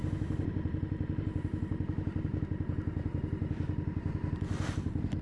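Motorcycle V-twin engine running at low revs with a quick, even pulse, the bike slowed to a stop at a crossing.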